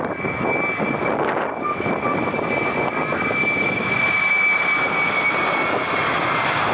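Boeing 767 airliner's twin turbofan engines at takeoff thrust during the takeoff roll. A steady jet roar carries a thin high whine that fades out about six seconds in.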